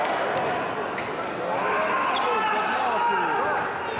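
Indoor volleyball court: players' shoes squeak repeatedly on the sports floor over a steady murmur of crowd chatter in the hall, with a few sharp knocks.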